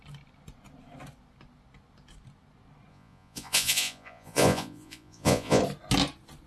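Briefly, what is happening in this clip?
Sprue cutters snipping plastic miniature parts off a grey plastic sprue, with the sprue frame knocking and rattling.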